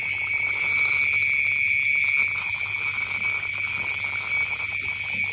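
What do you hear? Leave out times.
Steady night chorus of crickets, one unbroken high shrill tone, over a low steady hum.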